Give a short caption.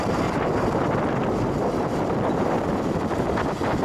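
Steady wind rushing over the microphone on a moving open-roof safari vehicle, with the vehicle's running noise underneath.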